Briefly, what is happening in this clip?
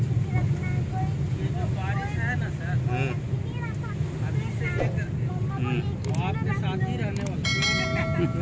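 Car cabin noise while driving through heavy rain: a steady low rumble of engine and tyres on the wet road, with rain on the windshield.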